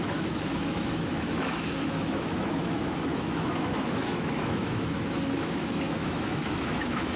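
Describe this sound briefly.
Kobelco SK130 hydraulic excavator running steadily, its diesel engine and hydraulics working as the operator moves the control levers. The sound is loud and even, with no pauses.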